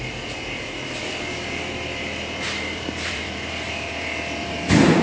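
Steady mechanical hum of gas-chromatography lab equipment, with the nitrogen generator running through its purge. About four and a half seconds in comes a short, loud rush of noise.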